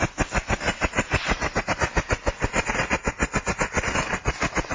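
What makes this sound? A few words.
firework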